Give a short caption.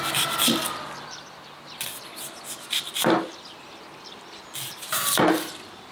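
Knife slicing a red onion into thin rings on a plastic cutting board.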